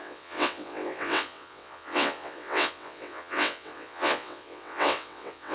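Chewing crunchy raw vegetables, a crisp crunch about every two-thirds of a second.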